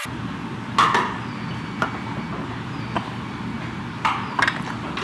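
Busy conveyor-belt sushi restaurant: a steady low hum with scattered sharp clinks and knocks of plates and dishes, loudest about a second in and again around four to five seconds in.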